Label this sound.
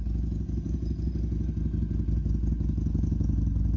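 motorcycle engine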